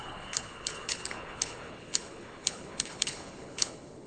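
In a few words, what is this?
typewriter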